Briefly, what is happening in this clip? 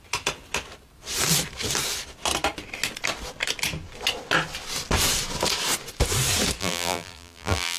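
Handling noise: uneven bursts of rustling and tearing, like paper or tape being worked by hand, with scattered light knocks.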